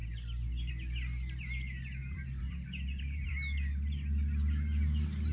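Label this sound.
bird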